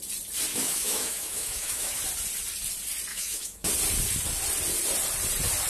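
A heavy stream of water gushing onto a soaked, soapy rug and splashing across it, a steady loud hiss. It breaks off for a moment about three and a half seconds in, then carries on.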